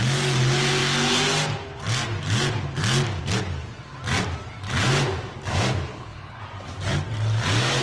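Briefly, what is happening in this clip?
Monster truck engine revving hard over and over, its pitch climbing and falling with the throttle and held flat out for long stretches.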